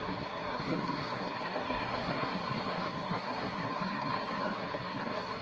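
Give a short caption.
John Deere 4640 tractor's six-cylinder diesel engine running steadily, with a constant whine above the engine's clatter.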